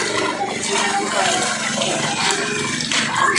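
A group of men talking and calling out over one another, several voices overlapping.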